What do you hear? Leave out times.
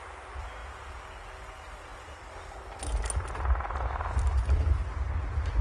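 City street noise heard from a moving bicycle: a steady hiss of traffic.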